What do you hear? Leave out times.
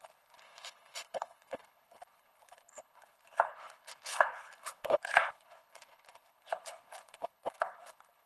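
Kitchen knife cutting a green bell pepper on a wooden cutting board.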